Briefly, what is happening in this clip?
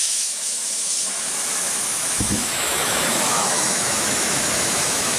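Oxyhydrogen torch flame hissing loudly and steadily, run up to a large flame of about 1,500 watts.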